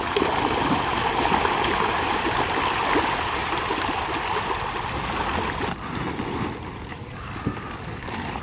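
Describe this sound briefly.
Many catfish splashing and churning the pond surface as pellet feed is poured in from a sack.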